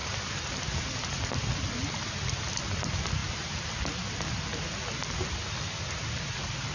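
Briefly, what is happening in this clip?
Steady outdoor background hiss with a low rumble underneath and scattered sharp clicks and crackles.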